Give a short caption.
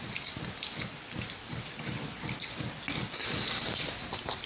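A Shih Tzu chewing a tough meat-and-leather-core treat.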